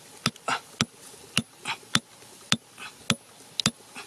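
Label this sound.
clicks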